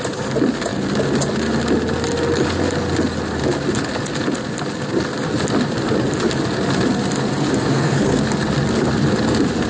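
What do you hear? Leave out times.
Rain drumming on a car's roof and windows, heard from inside the cabin: a steady patter of drops with many sharp individual ticks over the low rumble of the car on the wet road.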